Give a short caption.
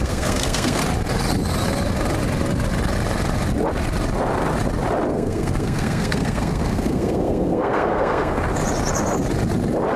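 Go-kart at speed on an indoor track, heard from a helmet-mounted camera.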